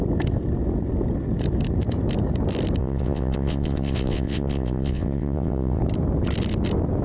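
Bicycle riding on a paved trail: a steady low rumble of wind on the microphone and tyres on asphalt, with runs of rapid clicking and rattling through the middle and again near the end.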